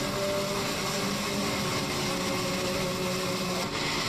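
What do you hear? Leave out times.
Large vertical band saw running and ripping a thick wooden plank: a steady whirring hiss with faint humming tones underneath.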